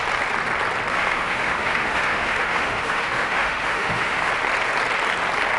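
Audience applauding: steady, dense clapping that holds an even level throughout.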